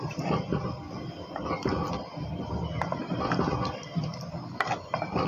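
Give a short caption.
A spatula stirring watery chicken, potato and pea curry in an earthenware pot, with scraping and sloshing and a few sharp knocks against the pot. The water was just added to the curry.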